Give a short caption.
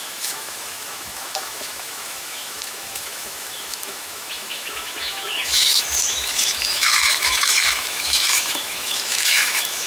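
Cleaver cutting raw pork ribs on a wooden board: scattered knocks and scrapes.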